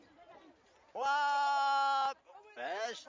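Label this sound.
tone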